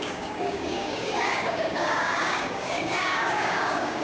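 A class of young children shouting and cheering together, many voices at once with no clear words.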